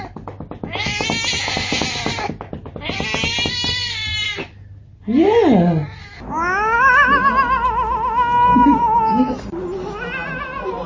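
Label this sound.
cat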